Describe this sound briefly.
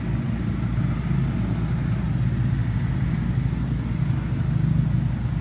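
Steady low rumble of outdoor background noise.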